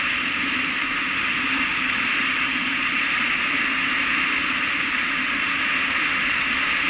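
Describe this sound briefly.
KTM 990 Adventure's V-twin engine running steadily at cruising speed on a dirt track, mixed with wind rushing past the camera.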